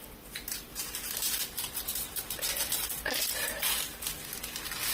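Small clear plastic bag of seashells faintly crinkling and rustling as fingers pick shells out of it, busiest about three to four seconds in.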